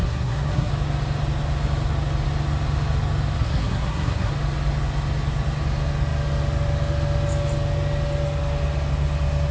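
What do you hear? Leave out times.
Sewer hydro-jetter's engine and high-pressure pump running steadily, a low drone driving the water jet through the sewer line.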